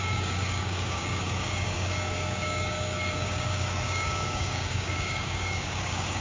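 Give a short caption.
Union Pacific Big Boy 4014 steam locomotive giving off a steady hissing rush with a low hum underneath.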